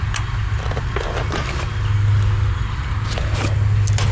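Light clicks and rustles of wires being handled and pulled in an air-conditioner condenser's electrical panel, over a steady low hum.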